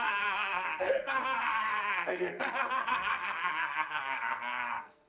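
People laughing hard, the laughter running on and then cutting off suddenly about five seconds in.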